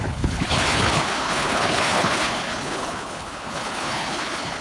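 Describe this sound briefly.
Ocean surf rushing and washing.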